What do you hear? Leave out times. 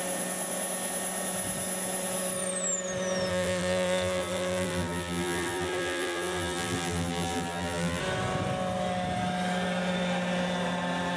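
Radio-controlled scale Agusta A119 Koala model helicopter in flight: a steady engine and rotor drone whose pitch wavers a little as it manoeuvres.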